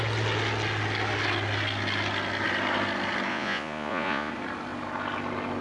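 Supermarine Spitfire PR Mk.XI's Rolls-Royce Merlin V12 engine running under power as the aircraft climbs and rolls overhead. The engine note drops a little in pitch at the start and fades slightly about three seconds in.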